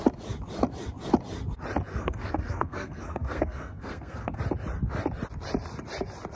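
Stand-up hand pump inflating an inflatable paddle board: a fast, even run of rasping, hissing strokes. The owner thinks the pump is broken, as the board won't inflate all the way.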